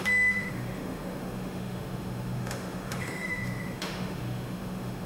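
Built-in microwave's control buttons clicking as Clock/Timer and Auto Menu are pressed together to set the child lock. The oven's beeper gives a short beep about half a second in and a longer beep about three and a half seconds in, over a low steady hum.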